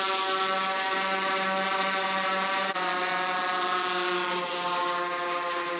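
Powervision PowerEgg quadcopter's motors and 10.5-inch propellers running with a steady, high hum while the drone sits landed on the carpet. It dips briefly and drops a little in pitch about halfway through. At the very end the motors finally cut and spin down, the pitch falling away, after the drone has been slow to shut them off on landing.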